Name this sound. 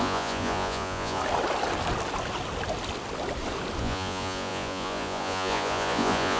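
ocean waves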